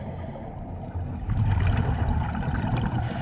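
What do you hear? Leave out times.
Scuba diver breathing on a regulator, heard underwater.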